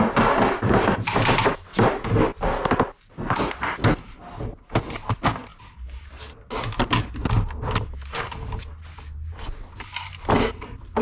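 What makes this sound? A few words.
bar clamp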